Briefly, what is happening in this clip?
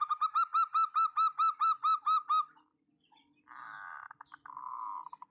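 Zebra dove (perkutut) calling: a short rattling burst.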